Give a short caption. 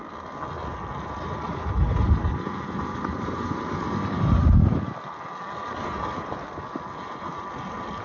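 Talaria Sting MX4 electric dirt bike riding.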